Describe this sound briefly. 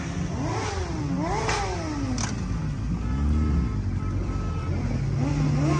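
Vehicle horns honking over motorcycle engines revving up and down.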